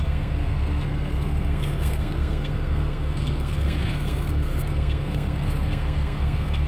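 Bus engine running with a steady low hum, heard from inside the passenger cabin.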